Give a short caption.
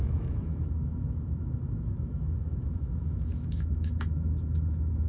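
Steady low rumble and hiss of a Shinkansen bullet train's passenger cabin while the train is running.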